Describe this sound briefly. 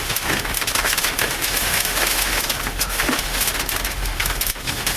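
Hail and heavy rain pelting a car's roof and windshield, heard from inside the cabin: a dense, unbroken clatter of small impacts.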